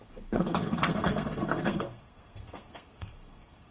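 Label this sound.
hookah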